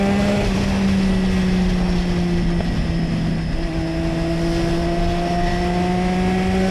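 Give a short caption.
Triumph Street Triple 675R's 675 cc inline three-cylinder engine under way, its pitch climbing under throttle with a sharp drop at each upshift, several times.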